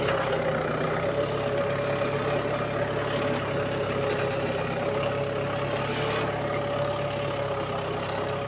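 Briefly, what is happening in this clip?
Mahindra 475 tractor's diesel engine running steadily, with a steady whine above it.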